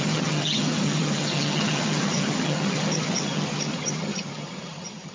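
Steady rain on foliage, with a few short bird chirps over it: one about a second in and several quick high ones in the middle. The sound fades away over the last two seconds.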